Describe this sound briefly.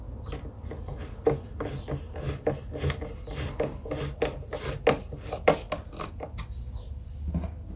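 Close-up handling noise from refitting a subwoofer driver: scattered clicks and taps of a screwdriver and fingers on the driver's frame and screws over a low handling rumble.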